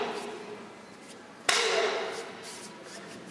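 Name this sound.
board breaking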